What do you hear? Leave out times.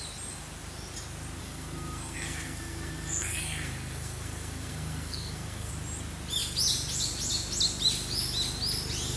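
Small songbirds chirping.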